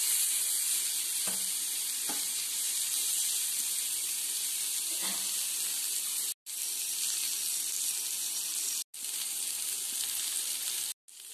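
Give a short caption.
Semolina-coated mackerel shallow-frying in oil in a non-stick pan, sizzling steadily, with scattered taps and scrapes of a steel spatula against the pan as the fish are pressed and turned.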